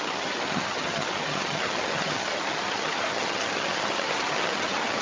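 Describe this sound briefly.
Steady rush of strong, gusting tropical-storm wind through tall trees, with light rain.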